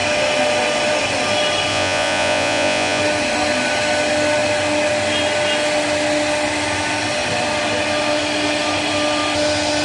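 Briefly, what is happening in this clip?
CNC router spindle carving a relief pattern into a wooden door panel: a steady whine over the continuous hiss of the bit cutting wood.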